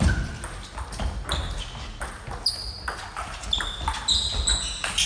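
Table tennis rally in a sports hall: a quick, irregular series of paddle hits and the ball pinging on the table, with shoes shuffling and squeaking on the floor.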